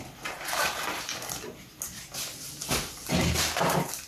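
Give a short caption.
A boxed chocolate assortment being cut open with a knife and unpacked: intermittent crinkling and rustling of wrapping and cardboard.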